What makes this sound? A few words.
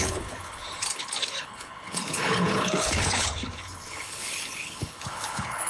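clatter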